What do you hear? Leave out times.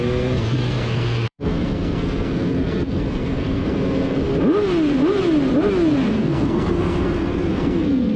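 Sport motorcycle engine heard from the rider's own bike under way, its pitch climbing and dropping with throttle and gear changes, over a steady rush of wind.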